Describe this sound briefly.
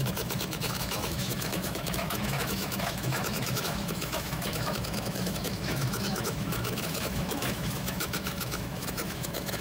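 Felting needle repeatedly stabbing a ball of wool on a foam pad: a fast, even run of faint scratchy pokes, sped up fourfold.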